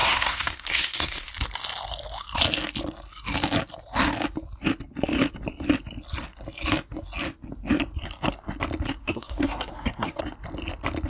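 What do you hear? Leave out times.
Close-miked bites into crispy fried chicken: the batter crust crunches and crackles in several loud stretches, with wet chewing and smaller crunches in between.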